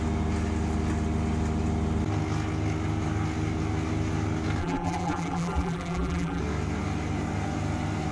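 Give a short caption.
GL&D Fusion Motor Evo 6-inch towable woodchipper running with its diesel engine at steady working speed while it chips brush.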